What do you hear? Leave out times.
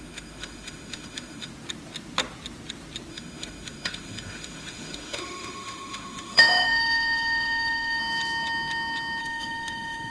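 Aug. Schatz & Söhne mechanical mantel clock movement ticking steadily, with a few sharper clicks.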